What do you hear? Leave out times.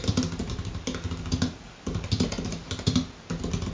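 Typing on a computer keyboard, entering a line of text.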